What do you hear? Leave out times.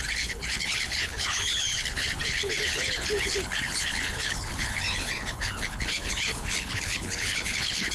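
A flock of water birds, gulls among them, calling.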